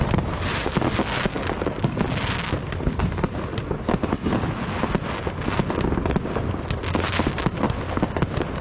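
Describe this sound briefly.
Many fireworks going off at once in a dense, unbroken barrage of bangs, pops and crackles, with a few falling whistles.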